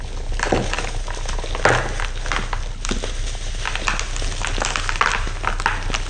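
Hands crushing a dyed, pressed baking soda dome. Sharp crunches come as it breaks, the loudest about one and a half seconds in, then a run of small dry crackles as the powdery chunks crumble between the fingers, over a low steady hum.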